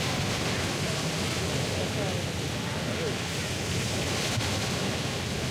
OCEAN Large beach with medium crowd
Large beach atmosphere with some crowd
ocean, coast, seaside, shore, sea, water, atlantic, crowd, beach, waves, wave